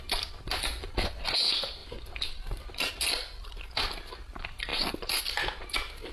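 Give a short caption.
Close-up eating sounds of a person chewing braised fish and vegetables: wet chewing and smacking, with many irregular sharp clicks.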